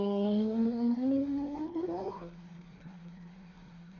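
A woman's voice holding one long vocal tone for about two and a half seconds, low and steady at first, then rising in pitch before it stops. It is a voiced breath in a tai chi breathing exercise, made as she rises from a forward bend. A faint steady hum runs underneath.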